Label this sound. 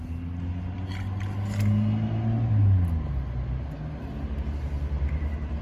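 motor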